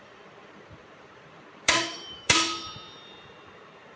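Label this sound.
scooter stand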